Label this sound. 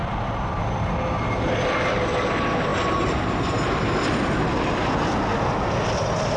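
jet engine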